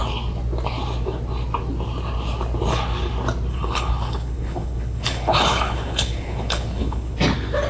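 Close-miked chewing of a soft pulled pork and coleslaw sandwich: wet mouth smacks and small clicks, with a few louder ones in the second half, over a faint steady low hum.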